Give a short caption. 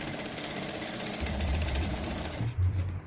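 Domestic sewing machine stitching a straight seam through fabric and bagum.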